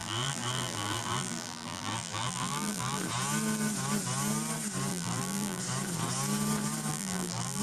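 Stihl FS 120 two-stroke brush cutter running hard while cutting tall cogon grass. Its engine note sags and recovers again and again as the cutting head sweeps through the grass, with a short drop in throttle about two seconds in.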